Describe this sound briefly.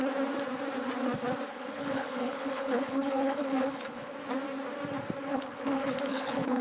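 Buzzing of a disturbed, defensive honeybee colony swarming around its opened hive, a steady low hum with bees zipping past close by. A few sharp knocks and scrapes cut through it.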